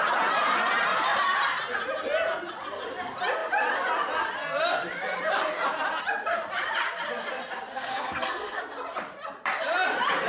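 People laughing and talking indistinctly, with a sudden jump in loudness near the end.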